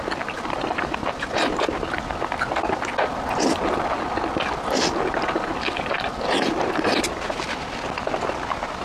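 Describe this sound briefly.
Close-up eating sounds of a person eating saucy vinegar fried eggs with chopsticks.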